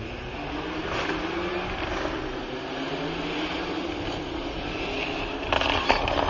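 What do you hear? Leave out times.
Rally car engine revving hard through the gears on a gravel stage, the pitch climbing and dropping back again and again, with a few sharp cracks along the way.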